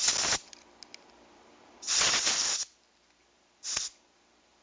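Compressed-air blow gun hissing in three bursts, the last one short, as its nozzle is held against a small model steam engine to test-run it on air.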